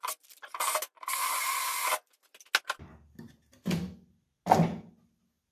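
Cordless drill-driver running at a screw in a plywood panel, in three short bursts. Then a few knocks and thuds as a cut-out square of plywood is handled and lifted out.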